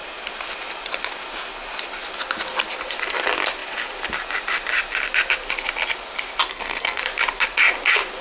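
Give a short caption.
A small cardboard box being handled and opened: scratching, rustling and light clicks of card and fingernails as a small tin is slid out of its sleeve.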